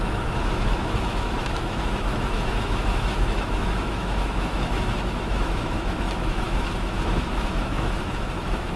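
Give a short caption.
Car being driven: steady road and tyre noise over a low engine rumble, with no sharp events.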